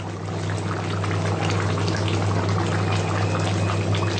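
Thick chicken curry gravy with potatoes simmering in a pan, its bubbles popping in many small irregular plops over a steady low hum. A brief knock sounds right at the start.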